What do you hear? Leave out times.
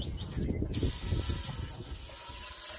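Garden hose spray nozzle jetting water into a diesel particulate filter and splashing into a stainless steel tote, rinsing out the cleaning chemical and ash.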